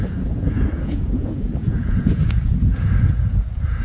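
Footsteps on moorland grass at a walking pace, with a low, uneven rumble of wind on the microphone.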